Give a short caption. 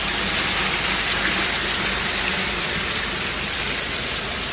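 Steady rushing and splashing of an ornamental fountain, its row of water jets and the water cascading down a stone wall, heard from inside a car.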